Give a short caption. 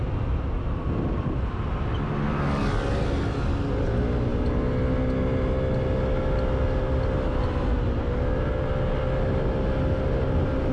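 Motorcycle engine running at highway cruising speed under heavy wind noise on the rider's microphone.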